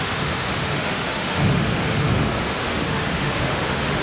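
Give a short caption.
Heavy rain falling steadily.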